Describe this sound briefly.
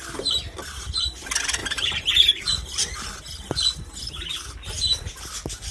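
A flock of budgerigars chirping and chattering, with many short high chirps overlapping.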